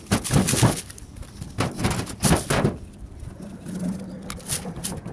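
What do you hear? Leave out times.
Colorbond steel box gutter sheet being pressed down and stepped on.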